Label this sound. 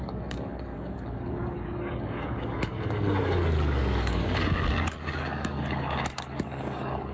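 warbird fighter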